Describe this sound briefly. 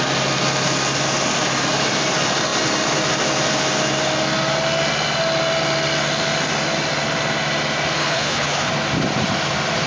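Engine of a tall three-legged wheeled beach tractor running steadily, a low hum with a higher whine, as it drives out of the surf, over the steady hiss of breaking waves.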